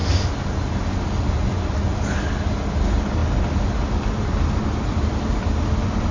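Semi tractor's diesel engine and road noise heard from inside the cab while driving, a steady low drone. Two brief hisses come just after the start and about two and a half seconds in.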